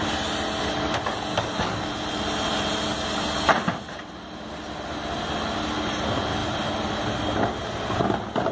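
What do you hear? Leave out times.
Faun Rotopress garbage truck running with a steady hum as its bin lift tips and lowers a wheeled recycling bin into the continuously spinning drum.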